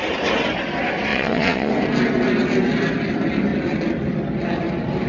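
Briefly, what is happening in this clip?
Blue Angels jet flying overhead: a loud, steady rush of jet engine noise.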